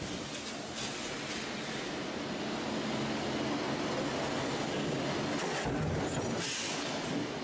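Large stamping press with a multi-station deep drawing die running, giving a steady, loud mechanical noise. A hiss rises briefly about five and a half seconds in.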